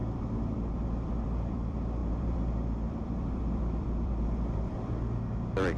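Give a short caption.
Cessna 172SP's four-cylinder Lycoming engine and propeller droning steadily, heard inside the cockpit, a constant low hum under an even rush of noise.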